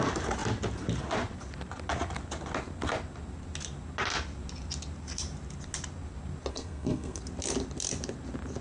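Irregular sharp clicks and light taps, roughly one a second, from a soldering iron and fingers working the pins of a lithium-ion battery pack's circuit board during desoldering.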